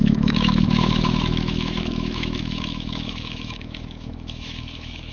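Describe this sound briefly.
Tractor engine running under load while driving a two-stage snowblower, with a hiss of blown snow above it; the whole sound fades down steadily.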